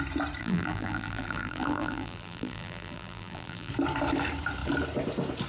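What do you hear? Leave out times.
Water from a bathroom sink tap splashing into the basin, with irregular splashes and mouth-rinsing sounds as water is swished and spat out.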